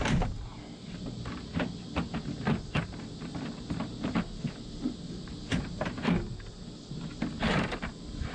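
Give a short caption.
Plastic fan shroud knocking and scraping against the radiator as it is handled and test-fitted: irregular knocks and clicks.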